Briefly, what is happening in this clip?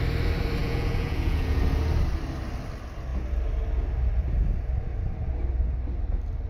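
JR East GV-E400-series diesel-electric railcars passing slowly close by: engine and drive running, with wheels rolling on the rails.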